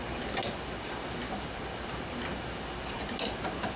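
Grasshopper escapement of a 3D-printed PLA clock ticking as it runs on its maintaining spring: two sharp clicks about three seconds apart, with fainter ticks between, as the pallets take the escape wheel.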